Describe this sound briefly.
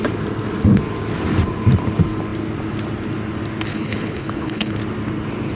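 Footsteps pressing and crunching through deep snow.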